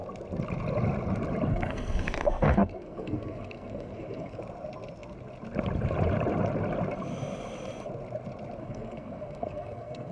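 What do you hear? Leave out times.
Underwater scuba breathing through a regulator: a short hiss on each inhalation.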